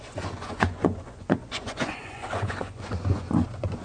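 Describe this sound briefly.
Handling noise from a carpeted trunk side trim panel being pulled and tucked behind plastic trim: felt carpet rustling and rubbing against hard plastic, with scattered clicks and light knocks.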